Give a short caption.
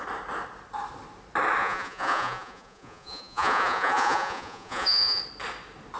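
Table tennis rally.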